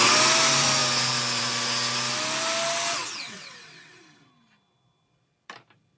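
Compound miter saw's motor running at full speed for about three seconds with a steady whine, cutting through a wooden piece. It is then switched off, and its pitch falls as the blade spins down over about a second and a half. A few light knocks of wood being handled follow near the end.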